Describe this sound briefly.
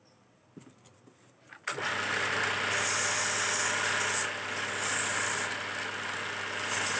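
A few light clinks and knocks as turned teak chess pieces are handled.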